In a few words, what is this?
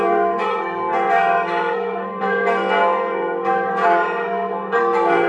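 church bell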